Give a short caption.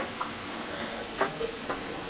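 A few faint, irregularly spaced clicks and taps of hands adjusting the wiring and controls of a bench electrical rig, over a low steady background hiss.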